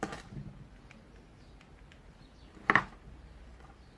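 Two brief clicks from a cream make-up stick being handled and put to the cheek, the second louder, about three seconds in, over quiet room tone.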